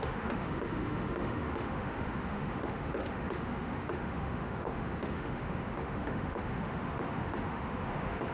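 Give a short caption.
Pileated woodpecker chiselling into a tree trunk while excavating for insects.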